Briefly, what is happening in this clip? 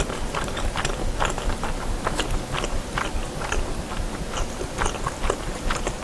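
Close-miked chewing and mouth sounds of a person eating spicy stir-fried pork (jeyuk bokkeum) with rice, a steady stream of wet chewing noises with a few sharper clicks here and there.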